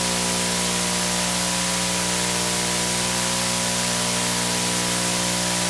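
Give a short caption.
Steady electrical hum with a constant hiss over it, unchanging throughout: line noise on the audio feed with no programme sound.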